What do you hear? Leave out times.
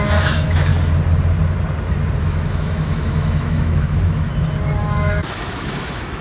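Hoist machinery of the Big Chute marine railway running with a steady, deep mechanical drone as the boat carriage is lowered along the track.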